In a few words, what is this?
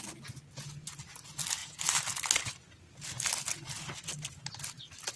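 cling film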